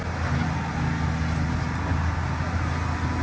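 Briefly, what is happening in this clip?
Diesel engine of a tracked hydraulic excavator running steadily under load as it digs mud.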